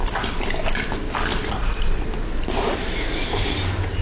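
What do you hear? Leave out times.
Close-miked chewing of a soft jaggery rasgulla: quiet wet mouth sounds and small clicks.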